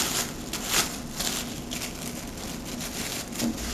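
Thin plastic produce bag crinkling and rustling as hands open it out, an irregular run of crackles, a little louder about a second in.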